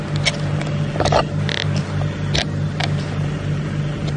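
A steady low hum with a few light clicks and a short rustle about two seconds in.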